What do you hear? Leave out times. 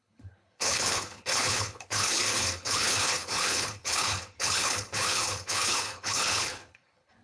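Small electric mini chopper with a press-down top grinding a whole head of garlic, skins on. It runs in a quick string of short pulses.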